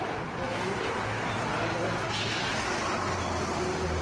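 Steady low rumble of vehicle engines, with indistinct talking mixed in.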